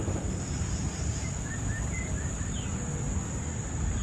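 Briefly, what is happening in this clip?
Evening ambience dominated by a steady, high-pitched trill of crickets.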